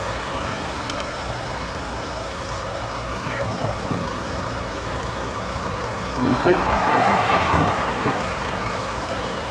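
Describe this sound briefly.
Semi-truck engine running at low speed as the rig pulls slowly out.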